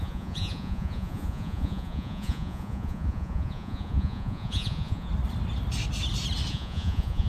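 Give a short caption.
Crows cawing in a few scattered bouts over a steady low rumble.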